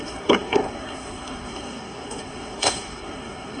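Folding steering column of a WHILL Ri mobility scooter being lowered: a short click about half a second in, then a sharper, louder click near three seconds as the column latches in its folded-down position.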